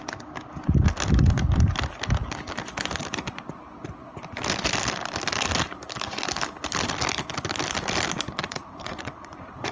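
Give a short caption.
Plastic wrapper of a Tao Kae Noi Big Sheet crispy seaweed snack crinkling in irregular bursts as fingers handle and squeeze it, with three spells of low rumbling handling noise.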